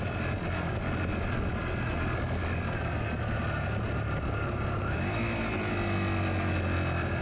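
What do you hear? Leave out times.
Small 10-horsepower motorcycle engine running under a heavy load of water on a rough dirt track, its revs rising and falling.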